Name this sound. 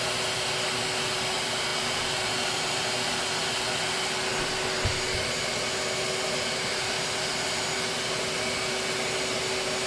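shop vacuum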